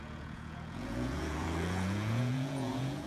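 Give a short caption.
Dodge Ram's 5.9 Cummins inline-six turbodiesel idling.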